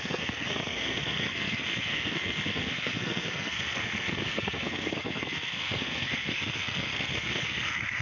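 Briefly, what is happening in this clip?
Self-propelled corn harvester running as it picks a standing maize crop: steady, loud engine and machinery noise with a wavering whine on top.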